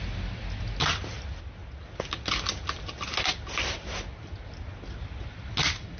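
ARES MSR 008 airsoft bolt-action sniper rifle, a replica of the Accuracy International Arctic Warfare Super Magnum, firing two sharp shots about five seconds apart. Between them comes a quick run of clicks as the bolt is worked.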